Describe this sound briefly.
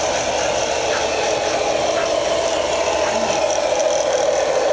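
O gauge model freight train of refrigerator cars rolling past on three-rail track.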